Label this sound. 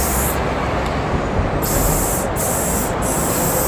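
spray paint can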